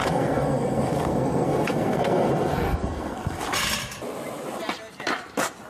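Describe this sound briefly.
Skateboard wheels rolling on concrete, with sharp clacks of the board and trucks hitting the ground and rail.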